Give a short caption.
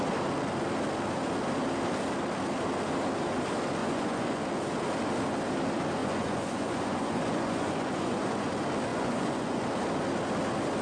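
Steady, loud din of food-processing plant machinery running.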